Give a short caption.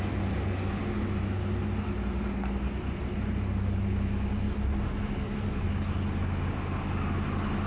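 Diesel engine of an Alexander Dennis Enviro400 double-decker bus running with a steady low hum as the bus moves slowly to a junction, turns out and pulls away. Road traffic noise swells and fades over it several times.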